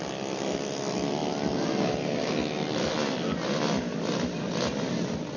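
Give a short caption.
Small-displacement motorcycle engines revving hard as the bikes accelerate in a drag race, their pitch climbing in repeated rising sweeps as they run through the gears.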